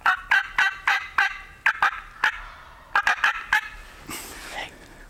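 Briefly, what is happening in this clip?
Turkey calling.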